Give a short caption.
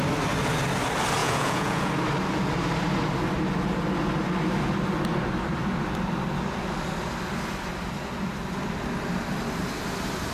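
Jet engines of a four-engined Airbus A340-313 (CFM56 turbofans) at take-off/climb power as the airliner climbs away.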